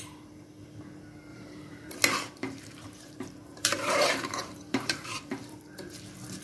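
A metal spoon stirring rice and vegetables in a pressure cooker, scraping and clinking against the pot's metal sides, with the loudest scrape about three and a half seconds in.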